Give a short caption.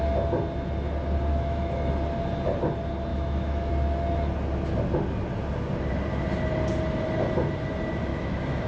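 Utsunomiya Light Rail HU300 low-floor tram running between stops, heard from inside the front of the car.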